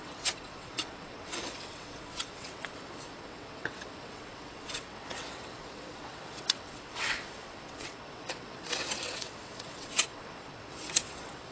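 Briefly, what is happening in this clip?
Metal palette knife scraping gritty fibre paste across a stencil on paper.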